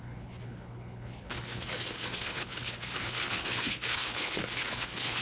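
Tissue paper rustling and crinkling as hands fold it back from a box's contents, starting about one and a half seconds in. A low steady hum sits underneath.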